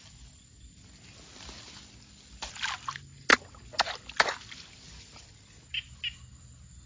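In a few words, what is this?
water splash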